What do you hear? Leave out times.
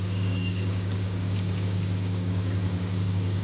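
A steady low mechanical hum, with a few faint pops from chicken curry bubbling in the pan.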